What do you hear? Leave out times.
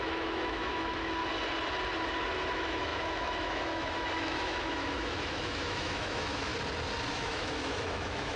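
Airbus A380's four jet engines running at high thrust on the takeoff roll.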